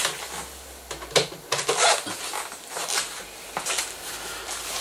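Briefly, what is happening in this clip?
Handling noise.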